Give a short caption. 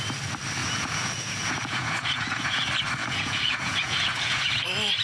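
Steady wind rumble on the microphone.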